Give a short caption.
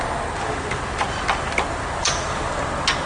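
Scattered sharp clicks and light metallic taps from setting up a milling machine's quill stop and controls.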